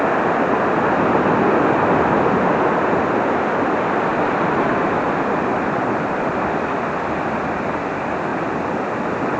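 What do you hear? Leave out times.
Surf from sea waves washing up over flat sand at the water's edge.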